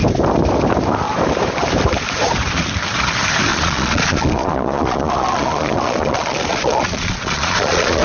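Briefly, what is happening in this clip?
Wind rushing over the microphone of a skier moving downhill, with the hiss and scrape of skis on packed snow that swells and fades with each turn.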